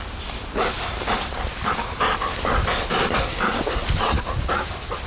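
A dog panting close up, a quick uneven run of breaths, out of breath after running to fetch a thrown toy.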